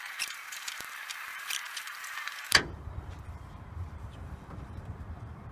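Light clicks and handling noise as a rubber washer-fluid hose is worked out of the plastic retaining clips on the underside of a 2009 Toyota Camry's hood, over a low steady rumble. One sharp click comes about halfway through.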